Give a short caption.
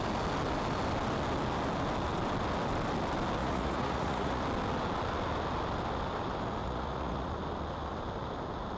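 Steady rush of wind on the microphone mixed with tyre and road noise from a moving vehicle.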